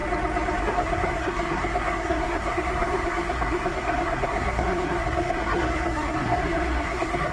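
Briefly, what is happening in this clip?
Massey Ferguson 1135 tractor's six-cylinder diesel engine idling steadily.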